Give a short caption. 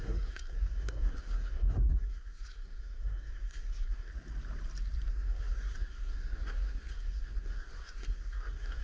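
Sea kayak paddling through calm water among rocks: irregular splashing and lapping of paddle strokes and water against the hull, over a steady low rumble.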